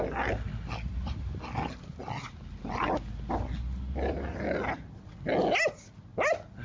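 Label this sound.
dog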